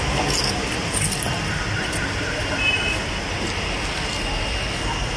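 Steady low background rumble with a few faint, brief high tones about halfway through; no distinct sound from the bull.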